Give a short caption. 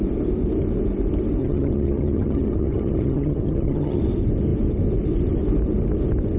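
Steady wind buffeting the microphone of an Insta360 ONE X2 action camera as a bicycle coasts downhill at speed, a loud low rumble.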